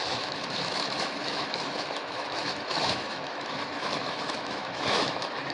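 Plastic bread bag crinkling and rustling as its twisted top is worked open by hand, with louder rustles about halfway and again near the end, over a steady hiss.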